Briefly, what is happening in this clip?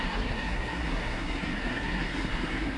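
A 2022 Camaro SS's 6.2-litre LT1 V8 idling, heard from inside the cabin as a low, steady hum.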